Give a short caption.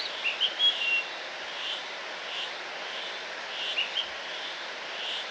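Outdoor ambience.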